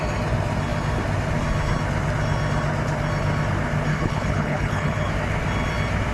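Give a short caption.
Dump truck reversing slowly, its diesel engine running steadily under a reversing alarm that beeps over and over at an even pace.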